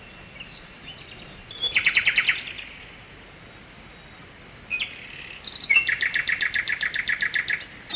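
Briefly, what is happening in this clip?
Recorded songbird singing in separate phrases: fast trills alternating with a run of evenly spaced whistled notes, with short pauses between phrases.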